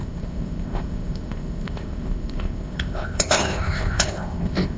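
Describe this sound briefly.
Soft mouth sounds of chewing ripe mango.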